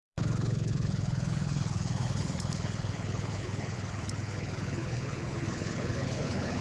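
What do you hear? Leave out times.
Steady low engine drone in the background.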